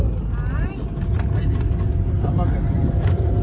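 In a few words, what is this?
vehicle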